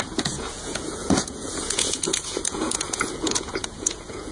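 Crinkly plastic wrappers of fun-size candy bars rustling and crackling as a hand picks through them, an irregular run of sharp crackles with the loudest a little over a second in.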